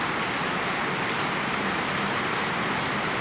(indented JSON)
{
  "title": "10 Tierney Road - 5am Recording of Thunder, Rain and General Ambience.",
  "date": "2018-07-31 05:00:00",
  "description": "Not the best recording (setup in a hurry, to record the thunder before it passed) using a shotgun microphone sticking out the window. It was the first microphone on hand and I was half asleep and as I said...in a hurry!",
  "latitude": "51.44",
  "longitude": "-0.13",
  "altitude": "51",
  "timezone": "Europe/London"
}